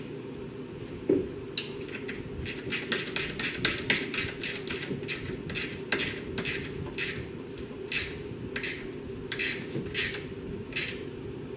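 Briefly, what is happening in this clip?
Ratchet wrench clicking in short, quick strokes as the A/C condenser's mounting bolts are run in against the radiator, in two runs with a pause between them, over a steady low hum.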